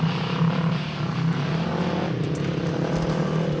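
Dirt bike engines running steadily as two motorcycles climb a rocky hill trail.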